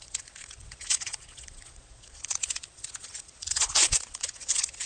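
Adhesive tape being pulled off its roll in several short pulls and wound around two crossed wooden sticks to bind them together.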